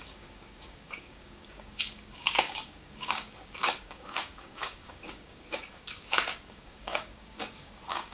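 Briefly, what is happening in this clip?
A man chewing a mouthful of spicy minced buffalo larb up close: irregular wet mouth clicks and crunching.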